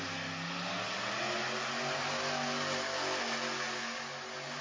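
Monster truck engine running hard. It revs up and down several times as the truck drives across the dirt.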